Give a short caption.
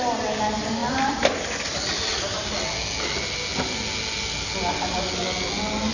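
Indistinct voices in a busy event hall over a steady hiss, with a few sharp clacks.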